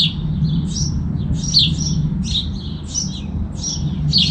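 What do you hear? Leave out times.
Bird seed scattered by hand onto a board.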